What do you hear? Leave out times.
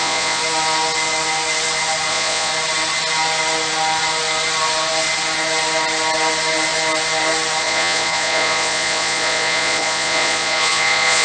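Porter-Cable 5-inch random orbit sander running steadily on a beech cutting board, a steady motor whine under the hiss of the sanding disc on the wood. It is sanding flush the glue worked into hairline cracks.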